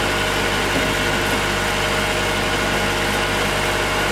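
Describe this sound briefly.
Massey Ferguson 1020 compact tractor's diesel engine running steadily at a constant speed while hitched to a firewood processor.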